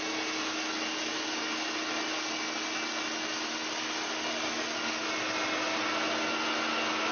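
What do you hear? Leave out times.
Electrolux Grand Marquise model 1521 canister vacuum cleaner running steadily while its floor nozzle is pushed back and forth over carpet, picking up crumbs. Its whine wavers in pitch as the nozzle moves.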